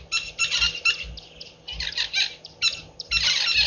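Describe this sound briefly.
Wild birds calling in the bushveld, with harsh, squawking calls.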